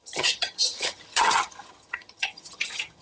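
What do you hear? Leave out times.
Metallic clinks, clatters and scrapes of an antique cast-iron treadle lathe's parts and a wrench being handled during reassembly, coming in short bursts with quiet gaps between.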